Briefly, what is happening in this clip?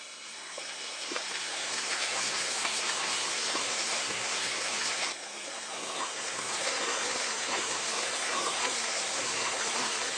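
Steady rushing of a stream spilling over rocks in a small waterfall.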